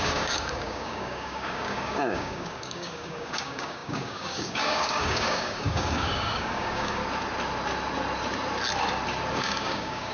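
Metal hand tools clicking and clinking on the bolts of a 50 cc scooter's belt-drive cover as they are re-checked for tightness: a few sharp clicks over steady background noise.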